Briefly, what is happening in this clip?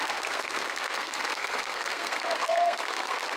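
Theatre audience applauding steadily, dense clapping.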